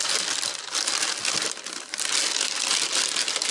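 A thin plastic bag crinkling and rustling continuously as it is handled and apples are pulled out of it.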